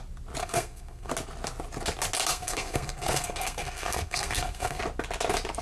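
Plastic and cardboard toy packaging handled by hand: irregular crinkling and crackling with sharp snaps, the loudest a little after three seconds in.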